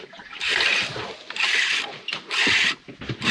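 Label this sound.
fishing reel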